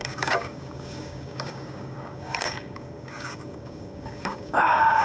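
Metal clicks and one loud snap about two seconds in as the steel underfolder stock of a Pioneer Arms AK is worked by hand and latches, with a short metallic scrape near the end. The stock locks up tight, with no rattle.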